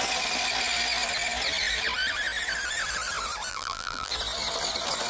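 Whine of a 1/12-scale MN78 Jeep Cherokee RC crawler's 280 brushed electric motor and gearbox as it drives. The pitch wavers and dips with the throttle, with a higher whine about one and a half seconds in.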